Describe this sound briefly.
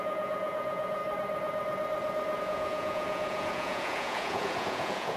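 Twilight Express sleeper train, locomotive-hauled, running through the station at speed.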